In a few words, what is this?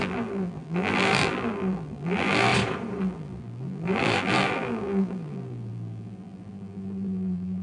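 car engine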